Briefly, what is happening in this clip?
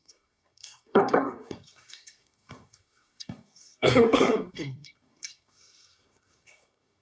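Close-miked eating sounds: chewing and wet mouth clicks as rice and chicken curry are eaten by hand. A few louder short noises stand out.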